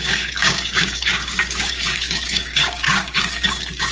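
Wire whisk stirring liquid lemon gelatin and ice cubes in a glass bowl: sloshing liquid with quick, repeated clinks of ice and whisk against the glass, a few strokes a second, getting quieter near the end.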